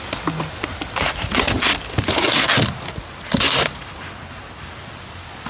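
Handling noises: a few rustling, scraping bursts as the frosted lid of a leather watch box is lifted open, the longest about two seconds in.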